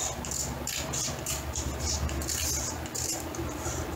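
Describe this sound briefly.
Scissors snipping through a strip of printed paper in a string of short, quiet, irregular cuts.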